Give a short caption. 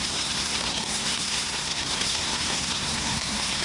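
Ground beef, onions and mayo-coated buns sizzling on a hot flat-top griddle: a steady frying hiss.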